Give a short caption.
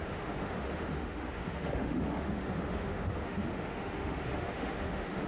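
Sea waves washing and breaking on the shore, a steady rushing surf that swells and eases, with wind noise on the microphone.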